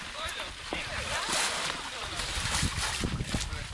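Wind buffeting the microphone in low rumbling gusts that grow heavier in the second half, with faint voices of onlookers talking in the background.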